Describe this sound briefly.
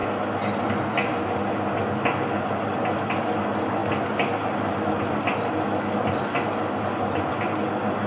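Horizontal ring-type stretch-film wrapping machine running as it wraps a coil.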